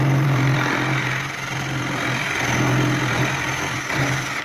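A power drill with a hinge-cup boring bit cuts the round recess for a concealed cabinet hinge into a wooden kitchen cabinet door. The motor runs steadily, the bit chews through the wood, and the pitch sags slightly at moments under load. It stops shortly before the end.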